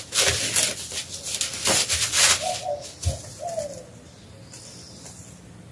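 Crepe paper crinkling and rustling in short bursts as it is handled and pressed onto a cardboard piñata, with a pigeon cooing in the background about two and a half to three and a half seconds in.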